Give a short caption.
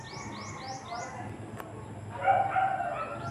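Background bird calls: fowl calling in several bouts.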